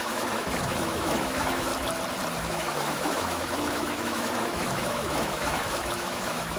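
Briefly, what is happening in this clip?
Water gushing steadily from a fountain spout and splashing, an even, unbroken rush.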